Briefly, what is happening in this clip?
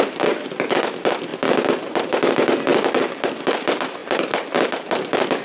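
Aerial fireworks bursting in quick succession.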